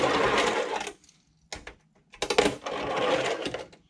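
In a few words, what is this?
fingerboard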